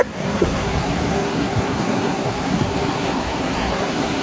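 Sea surf washing in the shallows, a steady rushing sound of breaking waves and foam.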